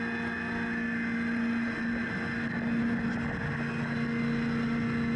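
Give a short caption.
Twin Seven Marine 557 supercharged V8 outboards running steadily at high speed, with the rush of the wake. The engine note holds even throughout.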